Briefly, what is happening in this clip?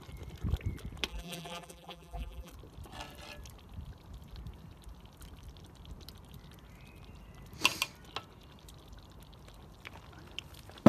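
A ladle scooping thick stew out of a metal cauldron and pouring it into a ceramic bowl, with wet plops and pours. Several sharp clinks come from the ladle striking the pot.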